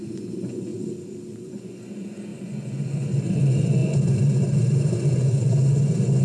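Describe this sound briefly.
Minibox spirit-box app playing its portal audio through a speaker.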